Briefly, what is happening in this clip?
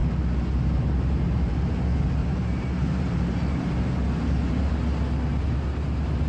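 A ferry's engine running steadily with a low hum, under the rush of wind and the churning water of the wake.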